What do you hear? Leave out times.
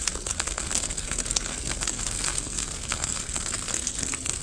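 Steady rain falling, a dense crackling patter of many fine drops that neither builds nor fades.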